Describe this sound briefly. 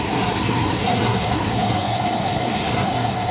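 Homemade copper-wire stripping machine for e-bike motor stators running.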